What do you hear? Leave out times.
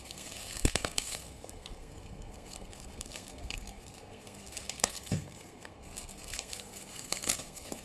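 Plastic bubble wrap crinkling and crackling as it is pulled off plastic pump bottles, in stretches of rustling broken by sharp crackles.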